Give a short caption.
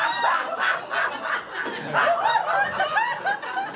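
Live audience laughing, a dense wash of overlapping laughter with rapid pulses.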